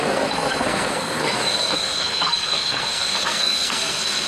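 NZR JA class steam locomotive and tender rolling past close by: steady running noise with wheels clicking over the rail joints and a steady high-pitched squeal.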